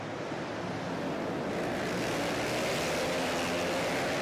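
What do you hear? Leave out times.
A pack of flat track racing motorcycles running hard around a dirt oval, their engines revving up and down through the turns. The sound swells and fades several times as the bikes come past and move away.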